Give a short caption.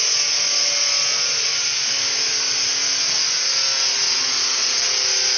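Corded hand-held electric sander with an orange sanding pad, running against plywood as it is smoothed before polishing: a steady high whine whose pitch wavers as the pad is pressed and moved.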